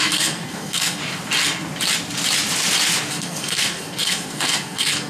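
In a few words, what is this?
camera shutter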